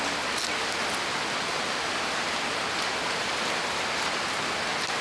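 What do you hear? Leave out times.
Steady rain falling, an even hiss throughout, with a few short sharp clicks scattered through it.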